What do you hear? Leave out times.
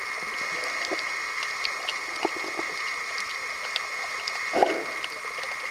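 Underwater ambience picked up by a submerged camera.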